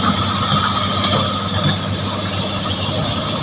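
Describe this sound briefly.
Several hydraulic excavators working at once: a steady diesel engine hum with a high whine over it, and a few faint clanks as buckets dig and tracks move.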